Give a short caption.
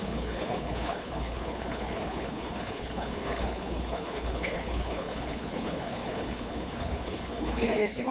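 Indistinct murmur of people talking in a room over a steady low rumble, with a few faint clicks and knocks.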